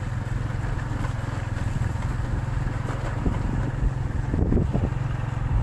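Small motorcycle engine running steadily at low speed.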